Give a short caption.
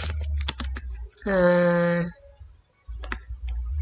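Computer keyboard typing.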